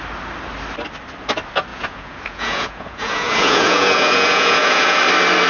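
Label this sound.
drill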